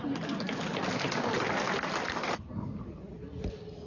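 Audience applauding, a dense patter of many hands clapping that cuts off abruptly about two and a half seconds in.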